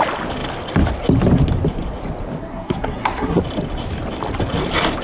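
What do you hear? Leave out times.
Irregular hollow knocks and bumps on a plastic kayak hull, with water moving against it, as someone shifts about in the boat.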